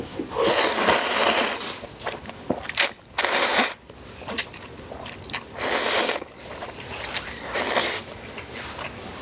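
Instant ramyeon noodles slurped in long, noisy pulls, about five slurps with chewing between.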